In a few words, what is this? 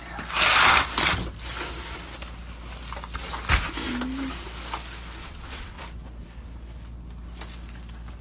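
seedling tray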